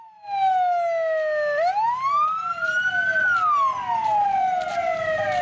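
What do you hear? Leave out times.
Police vehicle sirens.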